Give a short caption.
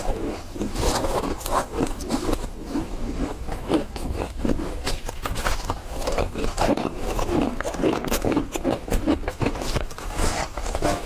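Chunks of soft freezer frost being bitten and chewed close to the microphone: a dense, continuous run of crackling crunches.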